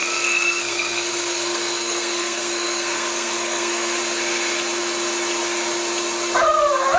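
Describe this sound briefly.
Milking machine running on a dairy cow with a steady vacuum hiss and hum while its teat cups are attached to the udder.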